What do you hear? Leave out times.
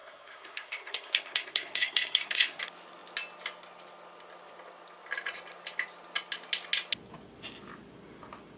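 Screws being driven with a hand screwdriver to fasten a metal bobbin-winder bracket to a sewing table. Runs of quick metal clicks and clinks come from the screwdriver, screws and washers.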